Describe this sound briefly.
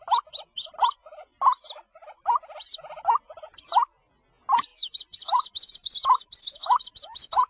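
White-breasted waterhen chicks peeping continuously to call their mother: short, high, downward-sliding peeps repeated over and over with lower calls between them.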